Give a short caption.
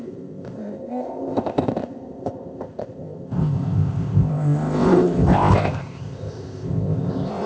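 Car engines revving hard several times, each rev climbing in pitch and dropping back.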